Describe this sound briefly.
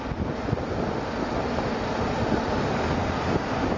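A car driving along a town street.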